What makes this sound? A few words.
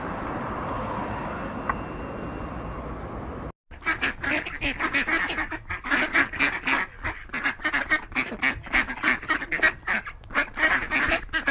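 goose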